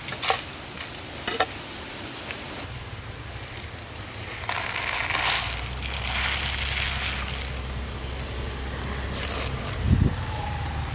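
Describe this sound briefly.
Dry coriander seeds and dried red chillies scraped and stirred with a wooden stick in a clay pot over a crackling wood fire, with sharp clicks and a single louder knock. After a short, much quieter stretch with a steady high tone, a shallow stream flows steadily with light clicks over it.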